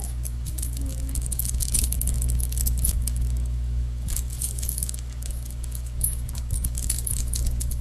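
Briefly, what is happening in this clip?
Small metal-and-bead trinkets jingling and clicking close against a microphone in dense, crisp bursts.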